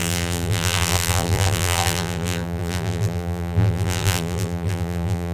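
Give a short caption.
Trading cards and clear plastic holders being handled.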